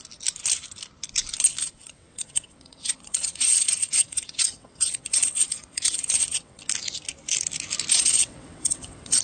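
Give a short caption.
Cupronickel 50p coins being sorted by hand and dropped onto other coins, making many separate sharp metallic clinks at an irregular pace.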